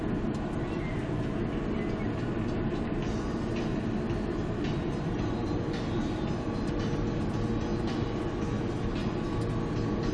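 Tractor engine running steadily under load while pulling a plow, heard from inside the cab.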